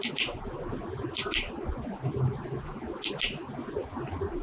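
Handheld presentation remote button pressed three times, each press a quick pair of sharp clicks, stepping through the slides.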